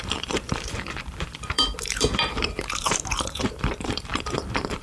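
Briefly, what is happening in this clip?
Close-miked chewing of sticky raw beef, a dense run of short, wet mouth smacks.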